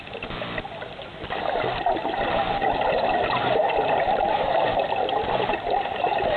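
A scuba diver's exhaled bubbles gurgling and crackling out of a regulator, starting about a second in and lasting some five seconds, over a steady underwater hiss.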